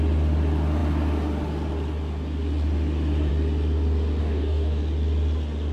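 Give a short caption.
Steady, loud, deep hum of a Rajdhani Express LHB power car's diesel generators running while the train stands at the platform.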